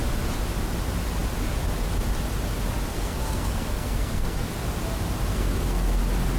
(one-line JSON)
{"title": "Arseniou, Corfu, Greece - Agia Antivouniotissa Square - Πλατεία Αγίας Αντιβουνιώτισσας", "date": "2019-04-16 11:48:00", "description": "The sound of a glass. Birds tweeting in the background.", "latitude": "39.63", "longitude": "19.92", "altitude": "16", "timezone": "Europe/Athens"}